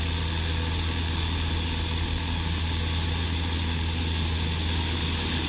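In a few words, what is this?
aircraft engine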